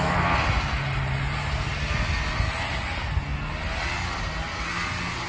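Snowmobile engine running as it tows a mattress sled across the snow, growing fainter as it pulls away.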